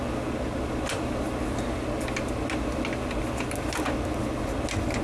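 Scattered sharp metal clicks and taps from hands fitting a rod into place on an automatic transmission valve body. The loudest click comes about half a second in and a run of smaller ones follows, over a faint steady hum.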